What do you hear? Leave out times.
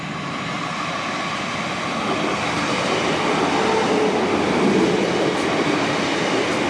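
An electric multiple unit train passing.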